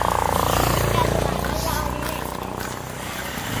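A motor vehicle's engine running close by at a steady pitch. It grows louder in the first second, eases off, then grows again near the end, with faint voices over it.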